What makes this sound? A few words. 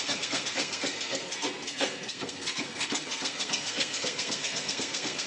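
power hammer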